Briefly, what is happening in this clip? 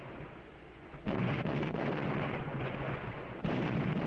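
Naval gunfire: three salvos.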